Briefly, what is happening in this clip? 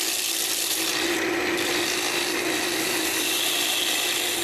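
Wood lathe running with a steady hum while a hand-held turning tool cuts a spinning cherry-branch blank, giving a continuous scraping hiss.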